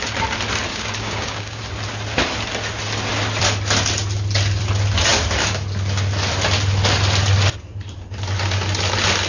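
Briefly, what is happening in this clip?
Plastic masking film and masking tape being pulled and peeled off a freshly spray-painted car engine bay, crinkling and rustling irregularly with sharp crackles, over a low steady hum.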